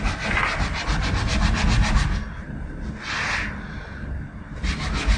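Kitchen scouring sponge scrubbing a Fiat Doblo's painted door panel in rapid back-and-forth strokes. It pauses partway through with a single longer swipe, then scrubs again. The sponge is working off leftover vinyl-wrap adhesive and stuck-on dirt.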